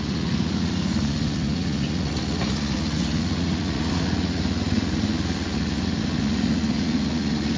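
A vehicle's engine running steadily with road noise, heard from on board while driving; the sound cuts off abruptly near the end.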